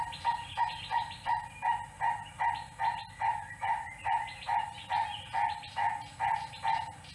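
Purple-crested turaco (lourie) calling: a long, even series of loud repeated notes, about three a second, that stops shortly before the end.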